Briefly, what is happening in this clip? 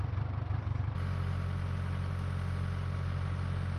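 Backhoe's diesel engine running steadily under hydraulic work while loading a log onto a sawmill, its pitch shifting abruptly several times.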